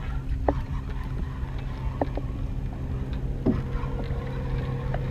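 Small fishing boat on calm water: a steady low hum with three sharp knocks about a second and a half apart, and a faint thin whine that starts about two-thirds of the way through and rises slightly.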